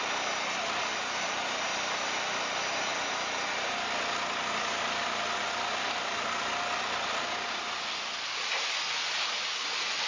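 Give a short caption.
Portable concrete batch plant and mixer running, with a steady mechanical drone from its drive and rotating drum.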